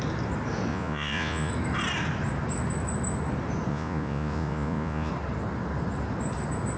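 Two short harsh bird calls, about a second in and again just under a second later, over faint outdoor background.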